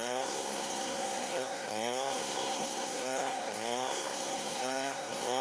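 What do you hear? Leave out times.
STIHL 070 large two-stroke chainsaw ripping a big log lengthwise into a board at full throttle.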